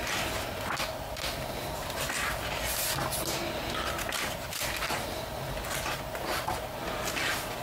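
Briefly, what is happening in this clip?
Glossy pages of a thick hardcover comic omnibus being turned by hand.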